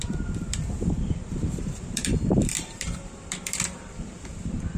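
Ratchet crimping tool clicking as it crimps a metal MC4 contact pin onto a solar cable: a string of sharp, irregularly spaced clicks, bunched about two and a half to four seconds in, over low rumbling.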